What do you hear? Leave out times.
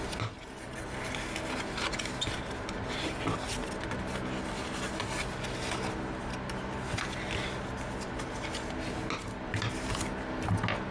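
Bone folder rubbing and scraping along the score lines of white cardstock to burnish the folds, with paper rustling and scattered sharp clicks and taps.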